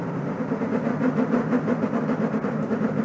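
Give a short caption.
Holden Commodore race car's V8 running hard at racing speed, heard from the cabin.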